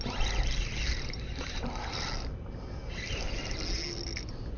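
Fishing reel whirring and clicking as a hooked fish is fought, in spurts with short pauses.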